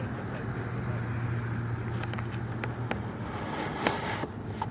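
Low steady hum of a vehicle engine running, dropping away about three seconds in, with a few faint clicks.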